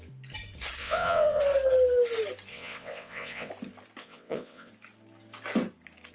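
People gagging and retching at a revolting mouthful: a long strained groan that falls in pitch about a second in, then short sharp gags and coughs into tissues.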